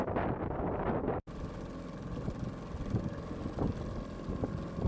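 Wind buffeting the microphone for the first second and a half. After an abrupt cut, a Mariner 4 hp two-stroke outboard runs steadily, driving the boat along, with wind and water noise underneath.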